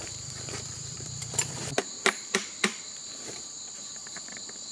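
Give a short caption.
Steady insect chorus holding two high pitches.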